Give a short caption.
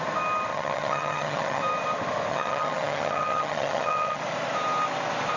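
Back-up alarm on a 2013 Freightliner Cascadia day cab tractor beeping steadily at an even pace while the truck is in reverse, over the tractor's diesel engine running.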